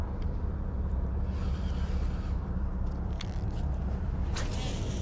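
A steady low rumble throughout, with two brief clicks about three and four and a half seconds in as a Penn Squall baitcasting rod and reel is cast.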